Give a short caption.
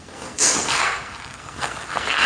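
Zipper on a cactus-shaped silicone pencil case being worked open, with crinkly, tearing-like rasps and handling clicks in irregular bursts.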